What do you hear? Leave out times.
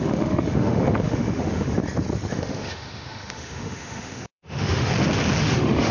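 Wind buffeting the microphone.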